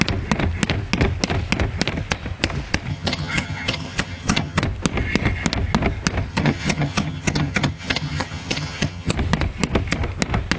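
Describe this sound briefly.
Rattan Kali sticks repeatedly striking a torso-shaped striking dummy in alternating double-stick circular strikes.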